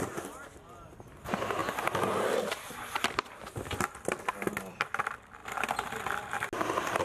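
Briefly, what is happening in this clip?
Skateboards rolling on concrete sidewalk, with repeated sharp tail pops and wheel landings as skaters ollie over a root-heaved slab.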